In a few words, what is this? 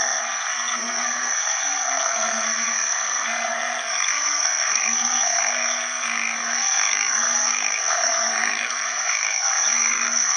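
frog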